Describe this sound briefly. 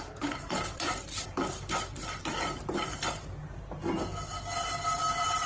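Spatula stirring whole spices and almonds as they dry-roast in a nonstick frying pan.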